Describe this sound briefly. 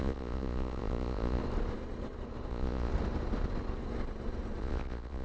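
Yamaha parallel-twin motorcycle engine running steadily as the bike rides along, with road and wind noise.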